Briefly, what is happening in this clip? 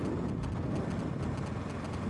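Motorcycle engine running at a steady cruising speed, with wind rushing over the microphone.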